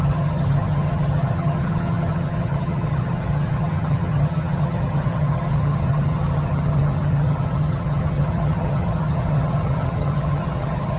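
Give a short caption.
1978 Jeep CJ-7's engine idling steadily.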